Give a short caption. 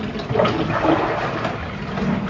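Washing up at a steel kitchen sink: a cup and dishes clinking and knocking against the basin, with tap water running.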